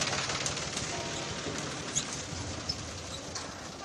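Tractor's diesel engine running, with a rapid low pulsing that fades slightly over the few seconds. A few faint, brief high chirps.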